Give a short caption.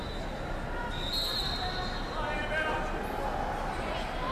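Echoing wrestling tournament hall full of overlapping voices and shouts, with three short, high whistle blasts from referees.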